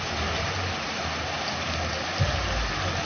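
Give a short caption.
Heavy rain falling and storm runoff rushing across a flooded street, a steady hiss of rain and running water, with a low rumble underneath.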